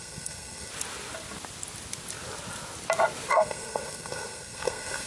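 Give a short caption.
Campfire crackling quietly: scattered sharp pops over a faint steady background.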